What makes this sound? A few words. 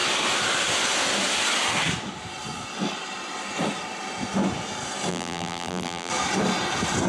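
steam locomotive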